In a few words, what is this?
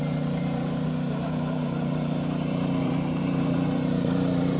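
power tiller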